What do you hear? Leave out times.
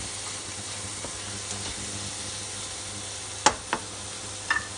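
Sliced mushrooms frying in butter in a nonstick pan.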